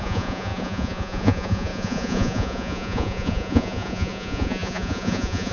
venloer str. - karussell / little merry-go-round
repeatin machine noise of a little merry-go-round